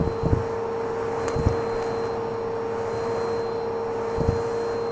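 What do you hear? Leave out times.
Vacuum cleaner running with a steady hum, its hose wand sucking crunchy bits and fluff off a carpet. A few short crunches and knocks come as pieces rattle up the wand.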